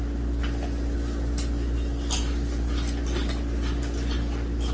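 A black pepper shaker being shaken over a bowl of raw chicken, giving a few faint, irregular ticks and taps over a steady low hum.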